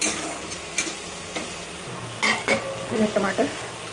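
Metal spatula clinking and scraping in a steel kadhai as onion masala fries with a light sizzle, with two sharper metal clinks close together about halfway through.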